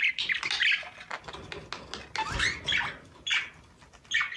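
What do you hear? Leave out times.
Budgerigars chirping and chattering: many short, high calls in quick runs.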